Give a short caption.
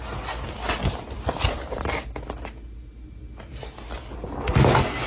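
Paper pages of a picture book being turned, rustling and crinkling.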